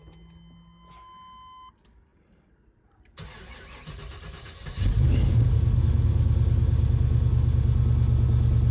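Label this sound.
car engine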